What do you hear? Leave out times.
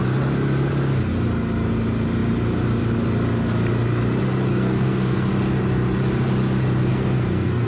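ATV engine running continuously under way.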